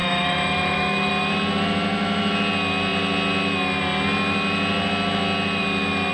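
DJI Phantom quadcopter's electric motors and propellers whining steadily, heard from the camera mounted on the drone; the pitch dips slightly twice as the motors adjust speed.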